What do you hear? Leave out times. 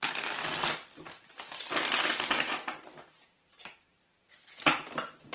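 A deck of tarot cards being shuffled by hand.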